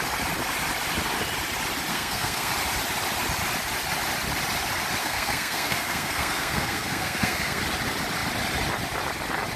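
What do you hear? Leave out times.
Ocean surf breaking and washing up the beach as a steady roar, with wind buffeting the microphone.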